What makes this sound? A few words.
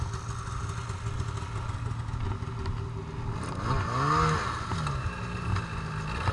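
snowmobile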